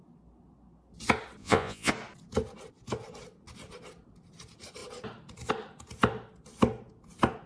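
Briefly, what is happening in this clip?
Chef's knife mincing garlic on a wooden cutting board.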